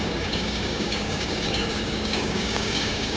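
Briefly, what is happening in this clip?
Home coffee roaster turning beans mid-roast: faint, irregular ticks of beans tumbling in the drum over a low steady motor hum.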